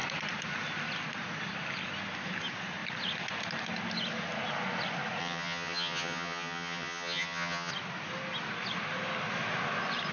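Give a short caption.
Cat crunching dry kibble.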